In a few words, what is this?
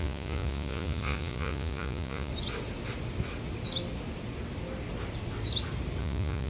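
dog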